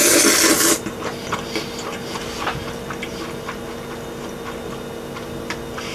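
Slurping up a mouthful of cold naengmyeon noodles in a noisy burst during the first second, then quiet chewing with small wet clicks, and another short slurp near the end.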